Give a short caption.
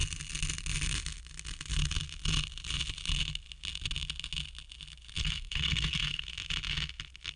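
A paper towel being slowly torn, picked up through the wood by a piezo disc contact microphone glued to a wooden box: a dense, uneven crackle of individual fibers tearing and breaking.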